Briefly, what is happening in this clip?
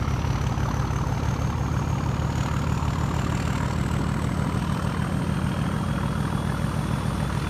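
Class 31 diesel locomotive, its English Electric V12 engine, running under power, heard from alongside on the moving train: a loud, steady low rumble.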